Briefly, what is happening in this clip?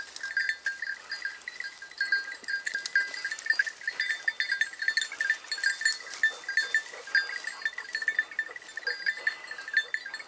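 Small metal bell on a hunting hound jingling steadily, a continuous rattle of bright tinkles while the dog works through the scrub.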